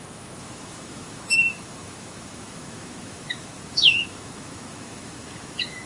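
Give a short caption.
Songbirds calling in the open.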